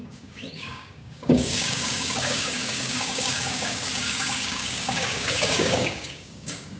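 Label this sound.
water tap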